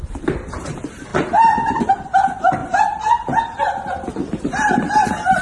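A person laughing: a long run of short, high-pitched giggles starting about one and a half seconds in, with a brief break near the middle, over a few light knocks.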